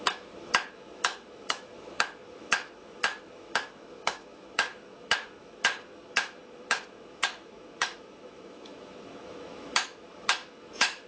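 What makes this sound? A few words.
hammer and anvil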